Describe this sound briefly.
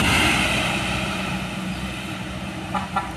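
Heavy diesel trucks passing close on a highway.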